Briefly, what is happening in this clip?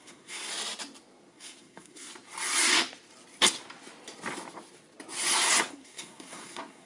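Freshly resharpened Bahco Companion knife slicing through hand-held sheets of paper in a sharpness test.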